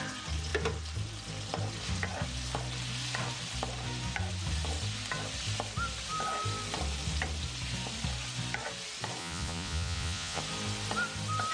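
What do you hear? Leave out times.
Sliced chicken breast and onion sizzling in hot oil in a metal wok, with a wooden spatula scraping and knocking on the pan in many short strokes as it is stirred.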